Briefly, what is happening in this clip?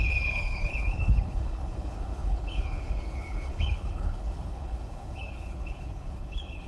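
Birds calling over a low steady rumble.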